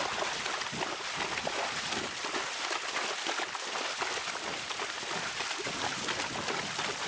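Horses wading through shallow floodwater, their hooves splashing and sloshing steadily.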